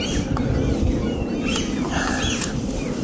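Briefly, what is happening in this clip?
A knife scraping and shaving the wood of an ash bow stave, a few short strokes with sharp clicks. Birds chirp faintly under a steady low background rumble.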